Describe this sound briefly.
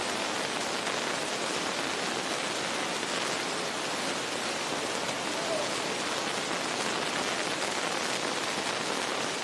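A steady, even rushing noise.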